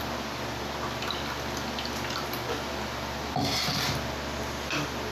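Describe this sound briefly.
Blended chayote juice dripping through a small plastic sieve into a glass, in faint scattered drips.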